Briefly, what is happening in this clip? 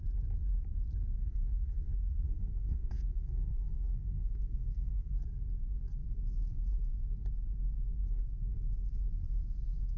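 Driving noise of a 2007 Mercedes ML320 CDI on the move, heard from inside the cabin: a steady low rumble of the 3.0-litre V6 turbo-diesel and the tyres on the road.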